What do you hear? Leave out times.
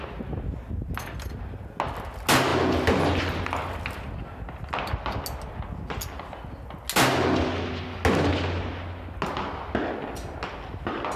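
Gunshots on an open shooting range.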